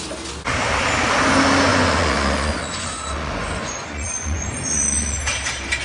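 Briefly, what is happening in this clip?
Garbage truck engines running at low speed, with hisses of air brakes.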